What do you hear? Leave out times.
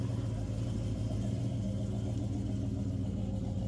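Custom 1956 Chevrolet Bel Air's engine idling steadily.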